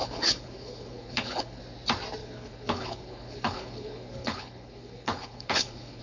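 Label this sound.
knife chopping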